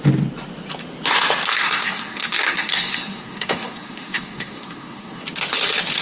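New connecting rod bearing shells being unwrapped and handled at a workbench: quick runs of crinkling packaging and light clicks, in two bursts, one about a second in and one near the end.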